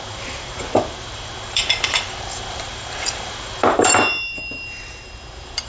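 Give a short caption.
Steel open-end wrenches and a nut being handled on a metal workbench.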